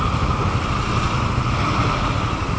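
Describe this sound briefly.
Steady, low-level traffic and motorcycle engine noise, with riders stopped at the roadside as a bus and a van pass.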